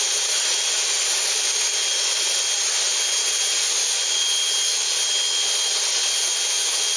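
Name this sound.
table saw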